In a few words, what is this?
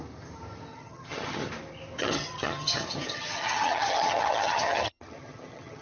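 pouring liquid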